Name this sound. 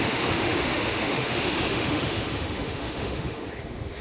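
ocean waves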